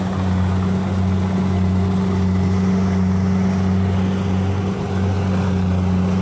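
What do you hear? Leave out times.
Rice combine harvester's diesel engine running steadily under load while cutting, a loud, low, even drone that holds the same level throughout.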